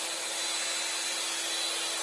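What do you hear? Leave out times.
Hitachi Koki MB-21A magnetic drill press motor running steadily with no load, a whine over a rushing hum.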